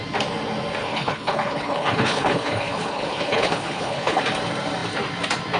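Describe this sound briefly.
Canon imageCLASS MF229dw black-and-white laser multifunction printer running an automatic two-sided copy job. The document feeder pulls the originals through while the printer feeds and prints the sheets.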